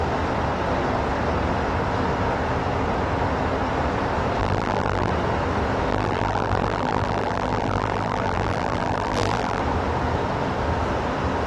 Sound effects > Other mechanisms, engines, machines
room tone metro mexico city